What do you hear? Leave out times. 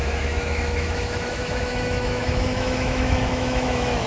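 Radio-controlled speed boat's motor whining steadily.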